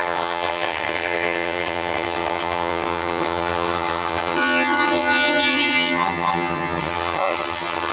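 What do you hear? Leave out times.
Heavy diesel trucks passing close by one after another, with engine and tyre noise.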